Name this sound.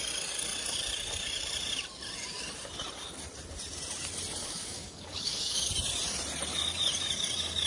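RC car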